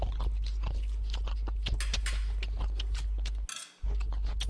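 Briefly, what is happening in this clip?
A person eating fast and noisily: a rapid run of wet chewing and lip-smacking with cutlery on a plate, over a steady low hum.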